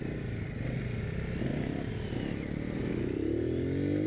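Small motorcycle engine running as the bike rides along, its pitch rising steadily over the last second and a half as it accelerates.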